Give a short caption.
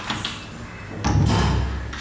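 Light clicks and taps of carrom coins being set down on a carrom board's playing surface.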